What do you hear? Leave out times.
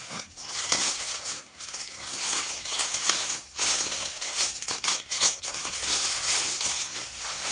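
Thin plastic mailer bag crinkling and crackling as it is cut open with scissors and pulled apart by hand, in an irregular, uneven run of rustles.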